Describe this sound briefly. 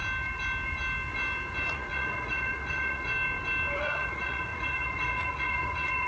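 Commuter train approaching from a distance.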